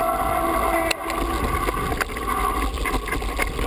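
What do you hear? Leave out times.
Mountain bike ridden over a rough stony lane, heard from a GoPro on the bike: wind buffeting the microphone and tyres running over gravel, with many short knocks and rattles from the bumps.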